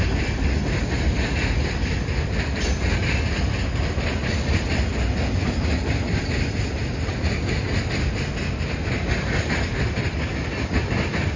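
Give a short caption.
CN freight train cars rolling past close by: a steady rumble of steel wheels on the rails with clickety-clack over the rail joints.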